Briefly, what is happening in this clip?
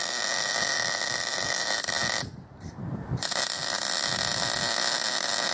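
Electric arc welding on a steel sawhorse: a steady crackling hiss in three runs.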